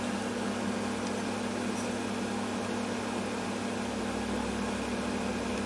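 Steady low machine hum, even and unchanging, with a faint hiss over it.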